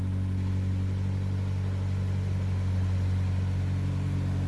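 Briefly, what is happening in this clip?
Nissan 240SX's swapped-in RB25 turbocharged straight-six running at low revs while the car is driven slowly down trailer ramps.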